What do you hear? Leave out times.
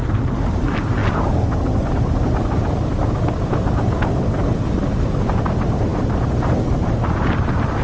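Car driving along a road: a steady low rumble of engine, tyre and wind noise.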